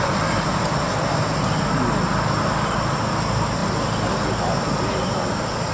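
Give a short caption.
Steady high-pitched insect trilling in two unbroken tones, over a low background rumble.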